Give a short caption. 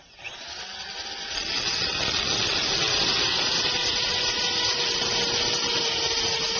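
DeWalt hammer drill in hammer mode boring into masonry with a carbide-tipped bit. It starts with a short burst.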